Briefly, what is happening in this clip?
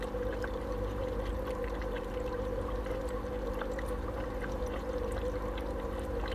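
Aquarium filter running: a steady bubbling trickle of water with many small pops, over a steady hum.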